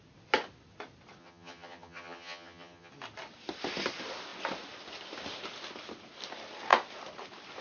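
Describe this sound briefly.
A small cardboard blind box being worked open by hand.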